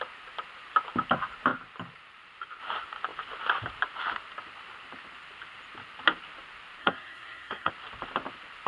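Irregular light clicks and knocks from a Hi-Point 995TS 9mm carbine being handled on a shooting rest as the shooter settles his grip; no shot is fired.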